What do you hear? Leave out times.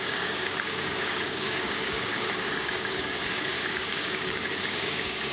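Cubes of lamb frying in plenty of hot oil in a wok, a steady, loud sizzle. The meat is being browned almost as if deep-fried.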